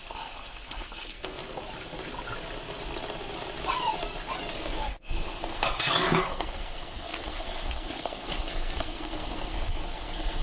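Food frying in a pan with a steady sizzle, and stirring with small clinks of utensils against cookware. The sound breaks off abruptly for an instant about five seconds in, then carries on.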